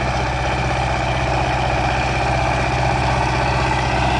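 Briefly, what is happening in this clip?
Belarus 510 tractor's diesel engine running steadily under load as it pulls a potato planter, growing a little louder as it comes closer.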